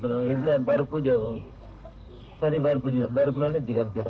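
A man speaking, in two stretches with a pause of about a second between them.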